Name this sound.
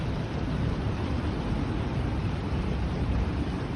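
floodwater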